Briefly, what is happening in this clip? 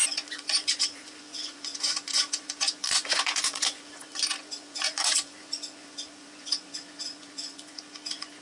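A miter saw blade spinning down with a falling whine.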